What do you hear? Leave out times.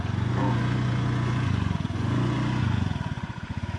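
Small motorbike engine running at low speed.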